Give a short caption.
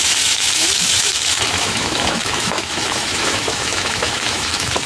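Diced potatoes frying in a hot pan.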